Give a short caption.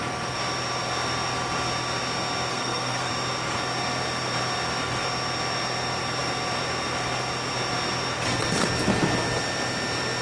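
Steady hum of factory machinery, carrying several steady tones.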